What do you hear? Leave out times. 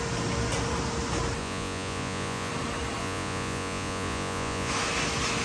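Multi-spindle NC router machining clear acrylic sheet, with its dust-extraction suction running.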